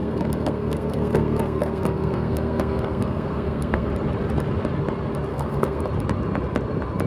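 Motor scooter's small engine running steadily under way, a low hum mixed with road and wind noise and scattered light clicks.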